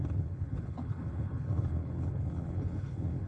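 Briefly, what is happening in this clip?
Steady low rumble of street background noise on a moving phone microphone, with faint voices in the distance.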